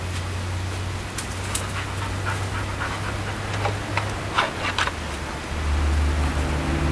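A dog panting, with a few short, sharp rustling sounds in the middle. A low, steady rumble grows louder from about five and a half seconds in.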